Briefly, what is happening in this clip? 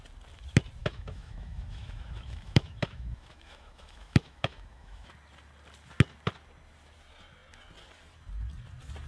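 A football being struck and caught by a goalkeeper's gloves.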